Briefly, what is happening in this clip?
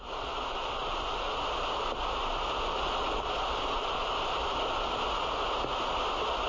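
Steady rushing of a large underground waterfall pouring into a deep cave shaft.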